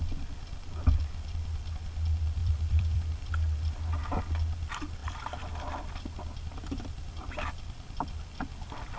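Water lapping and splashing around a small fishing boat, as scattered short splashes, over a low steady rumble that fades out about halfway through.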